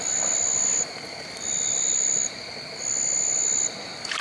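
A cricket chirping in regular high-pitched trills, each just under a second long, repeating about every second and a half, over a fainter steady insect hum. A short burst of noise comes near the end.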